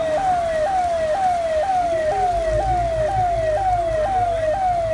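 Siren repeating a short downward glide in pitch about twice a second, each sweep snapping back up and falling again.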